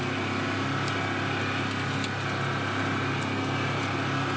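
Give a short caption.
Side-by-side UTV engine running steadily at a low, even speed, with scattered light crackles and clicks over it.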